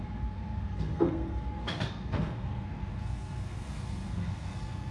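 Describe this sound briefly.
Steady low machinery hum with a faint constant whine over it, broken by a few short knocks and rustles: about five.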